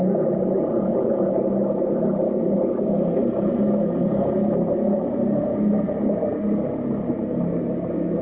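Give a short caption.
Motor hum heard underwater, most likely from a boat's engine, a steady drone with several pitched layers.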